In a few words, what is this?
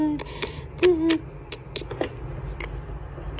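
voice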